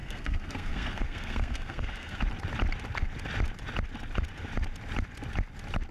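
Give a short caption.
Hoofbeats of a ridden palomino mare and a pony just ahead of her, moving along a grass track. A steady run of knocks sounds over low wind rumble on the rider's helmet camera.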